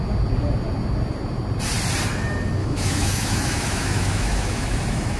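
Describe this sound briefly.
A stationary Iyotetsu 3000 series electric train vents compressed air from its pneumatic system.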